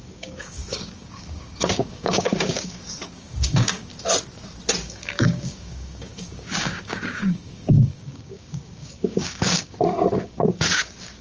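Chairs being picked up, moved and set down: a string of irregular knocks, clatters and scrapes.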